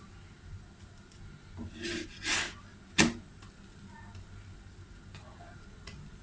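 Wooden spatula working a pita bread on a flat pan: a short scraping rustle about one and a half seconds in, then a single sharp knock of the spatula against the pan.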